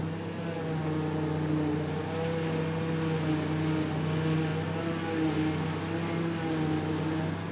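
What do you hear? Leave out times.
A trailed JF forage harvester chopping grass silage behind a Fendt 820 Vario tractor, with a tractor alongside.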